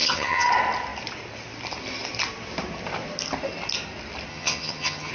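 Eating rice and chicken curry by hand: small wet squishes of fingers working the food on the plate, with chewing and lip smacks, and one louder wet mouth sound just under half a second in.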